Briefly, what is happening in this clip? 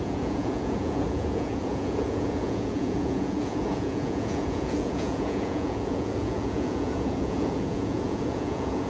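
Mumbai suburban local train, an electric multiple unit, running at speed, heard from inside the coach: steady, loud running noise of wheels on track with a steady low hum.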